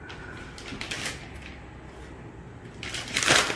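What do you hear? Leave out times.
Kitchen handling sounds from a metal ladle scooping meat sauce out of a pot and spreading it into a foil pan: scattered light clicks and scrapes.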